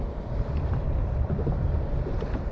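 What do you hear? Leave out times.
Choppy sea water lapping and splashing against a small craft's hull just below the microphone, with steady wind buffeting the microphone.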